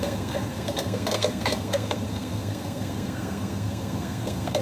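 A steady low mechanical hum runs throughout. Light metal clinks, a steel spoon against the aluminium kadai, come in clusters about one and a half seconds in and again near the end.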